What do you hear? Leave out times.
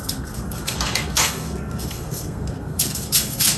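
Plastic wrap crinkling and rustling in short irregular crackles as balls of cookie dough are picked off it and set onto a baking sheet.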